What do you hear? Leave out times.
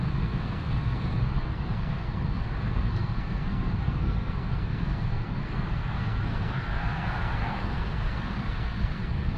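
Steady low rumble of road and engine noise inside a moving car's cabin at highway speed.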